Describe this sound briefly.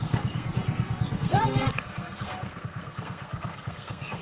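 A small engine idling with a rapid, even beat, with voices talking over it.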